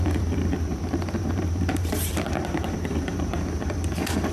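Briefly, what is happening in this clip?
A Maine Coon kitten's paws scampering and scuffling on a floor as it plays, a scattering of light taps and knocks, over a steady low electrical hum.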